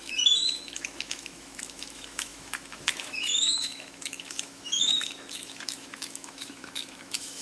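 Capuchin monkey chewing spaghetti with wet lip-smacking clicks, broken several times by short high squeaks that rise in pitch.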